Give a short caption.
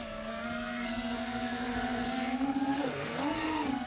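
Small FPV racing quadcopter's brushless motors and propellers whining, heard from the on-board camera.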